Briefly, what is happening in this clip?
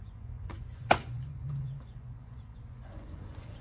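Scattered knocks and clinks of a metal samovar being lifted, carried and set down on a tray among glass and china.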